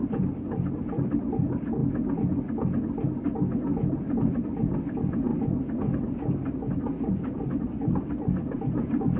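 Sponge-diving boat's slow-running engine chugging in an even rhythm of about two to three beats a second, with light mechanical clicking on top.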